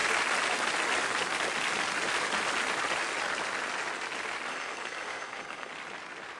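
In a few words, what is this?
applause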